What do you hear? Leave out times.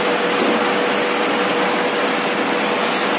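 Automatic folder gluer running at speed, carrying carton blanks through its belts and rollers: a steady, even mechanical noise.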